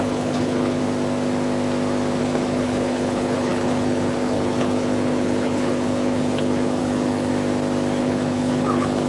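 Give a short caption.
Steady buzzing hum made of several level tones, unchanging throughout.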